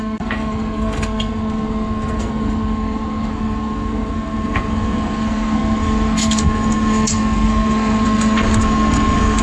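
A steady machine hum with a few fixed tones, growing slightly louder. Several light clicks and taps sound over it, with a small cluster of them about six and a half seconds in, as gloved hands fit the braided igniter lead and its coupling nut onto an aircraft engine's igniter plug.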